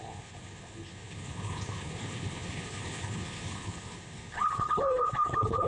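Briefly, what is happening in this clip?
Zebra dove (perkutut) cooing in repeated bouts of short swooping coos. Three of the bouts carry a fast, higher-pitched rattling trill.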